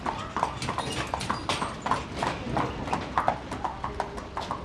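Horse's hooves clip-clopping on an asphalt street as a horse-drawn carriage drives along, a quick irregular run of hoof strikes that grows slightly fainter as the carriage moves away.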